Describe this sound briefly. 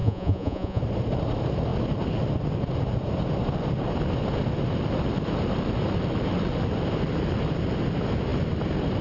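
Steady in-car noise from a 2008 Subaru Impreza 2.5i at speed on track: its 2.5-litre flat-four engine under a dense wash of road and wind noise, with no clear rise or fall in engine pitch.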